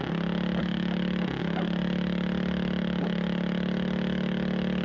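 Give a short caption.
A garden tractor's engine is running hard under load as it pulls a sled.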